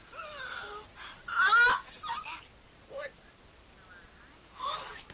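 Short wordless vocal outbursts from people reacting, the loudest about one and a half seconds in and another around four and a half seconds in.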